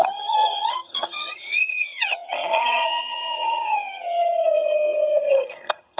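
A child's voice wailing in pretend crying: a wavering cry that climbs to a high peak about one and a half seconds in, then one long wail sliding slowly downward before it breaks off near the end.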